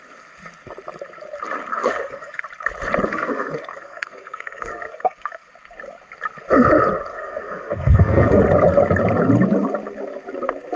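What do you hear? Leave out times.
Muffled underwater water noise heard through a camera's waterproof housing: sloshing and gurgling.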